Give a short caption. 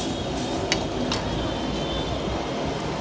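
Steady roar of a commercial gas burner under an iron wok, with a few sharp clinks of a steel ladle against the wok.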